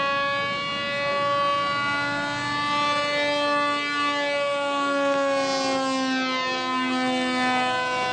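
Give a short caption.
Motor and propeller of a small powered paper airplane in flight: a steady buzzing drone whose pitch slides slowly down and back up as the plane circles past.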